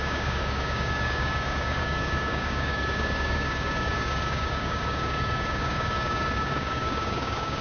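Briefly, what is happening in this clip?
Helicopter rotor and turbine engine running steadily in cruise, heard from inside the cabin: a constant deep drone with a thin, steady high whine over it.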